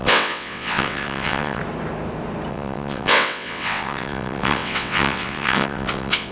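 Two shotgun shots about three seconds apart at clay targets, each trailing off in a short echo. They are followed by a quick run of lighter sharp clicks and knocks.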